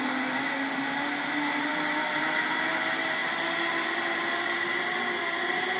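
Zip line trolley rolling down a steel cable: a steady whirring whine that rises slowly in pitch as the rider speeds away.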